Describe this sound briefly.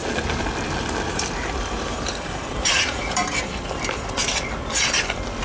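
Thick orange marmalade bubbling in a pan as it is stirred.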